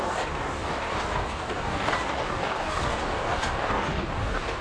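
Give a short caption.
Tyres of a Rivian R1T all-electric pickup rolling over a dirt and gravel trail: a steady rolling rumble with scattered sharp clicks of stones, and wind buffeting the microphone.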